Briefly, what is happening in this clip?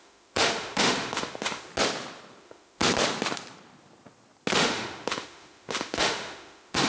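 Consumer aerial fireworks cakes firing: a string of separate sharp shots and bursts.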